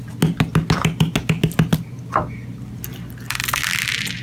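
A plastic slime jar knocked upside down on a table to shake the slime out, about ten quick sharp taps, then one more. Near the end comes a short crackling as the bead-filled slime drops out and is squeezed.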